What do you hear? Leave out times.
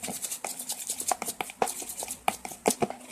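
Metal spoon stirring a wet, foamy glue-and-soap slime mix in a plastic bowl.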